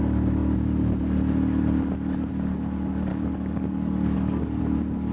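Small motorboat's engine running steadily at a constant pitch while under way, with the rush of water and wind.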